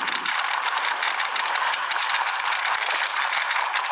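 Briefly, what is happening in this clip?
Mountain cart rolling fast downhill, its wheels crunching over gravel and its frame rattling, with no engine.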